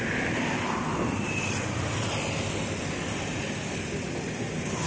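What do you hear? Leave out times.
Coaches of the Argo Semeru passenger train rolling through the station, a steady rumble and rush of wheels on rail.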